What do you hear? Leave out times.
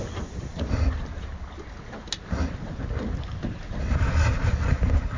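Wind noise on the microphone and water against a boat hull, with scattered sharp clicks and knocks, while an angler fights a fish on a spinning rod.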